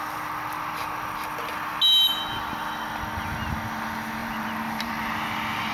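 A single short, loud blast on a dog-training whistle about one and a half seconds in, of the kind a handler gives a retriever running a blind, over a steady outdoor background hiss.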